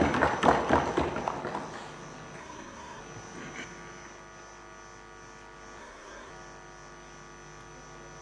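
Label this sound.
mains hum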